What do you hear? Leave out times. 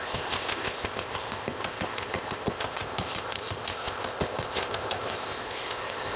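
A hand beating thick besan batter in a steel bowl.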